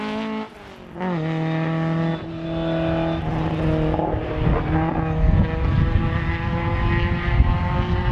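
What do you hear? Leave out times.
Ford Anglia 105E race car's four-cylinder engine running hard at high revs.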